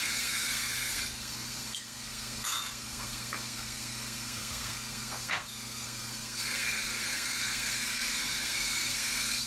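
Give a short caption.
Small electric motor of a benchtop bead-drilling machine running, its pitch sagging and recovering under load as the bit bores into a wooden bead.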